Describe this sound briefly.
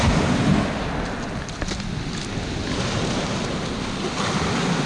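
Small waves breaking on a pebble beach and washing over the stones.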